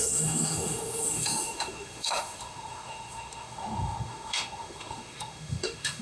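Desoldering an electrolytic filter capacitor from a CRT TV circuit board with a soldering iron: a soft hiss at first, then a handful of sharp clicks and light knocks, the loudest about two seconds in.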